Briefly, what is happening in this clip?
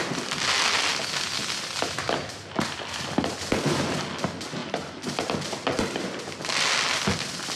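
Fireworks going off in many places at once: an irregular run of sharp bangs and pops.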